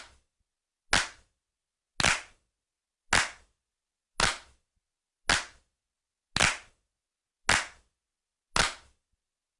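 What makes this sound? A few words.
click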